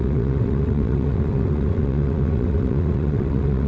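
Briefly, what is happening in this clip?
Steady low cabin drone of an Airbus A220 in flight: the noise of its Pratt & Whitney geared turbofan engines and the airflow, with a faint steady tone running through it.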